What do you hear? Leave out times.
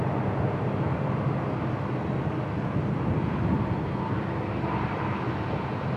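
Union Pacific freight train running past: a steady rumble with a constant low hum, slowly getting quieter.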